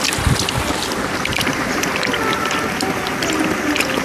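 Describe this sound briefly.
Raw chicken pieces being washed and rubbed by hand on a plastic plate.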